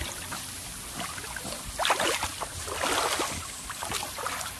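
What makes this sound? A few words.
water splashing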